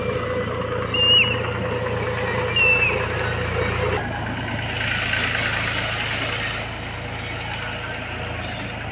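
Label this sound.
vehicle engine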